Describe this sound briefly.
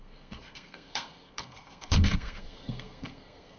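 Plastic marker tray and jumbo felt-tip markers being handled on a table.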